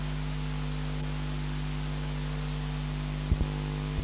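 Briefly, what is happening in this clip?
Steady electrical mains hum, with a few short low thumps a little after the midpoint.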